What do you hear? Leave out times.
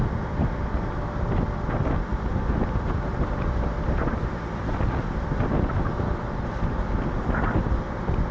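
Diesel locomotive hauling a heavy freight train: its engine running steadily under load, with wheels rattling and clicking on the rails and wind on the microphone.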